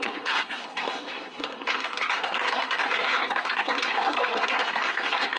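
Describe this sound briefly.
Tennis match on a clay court.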